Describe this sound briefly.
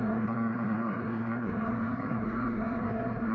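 Vehicle engine running at a steady cruise, heard from on board, an even hum over road noise.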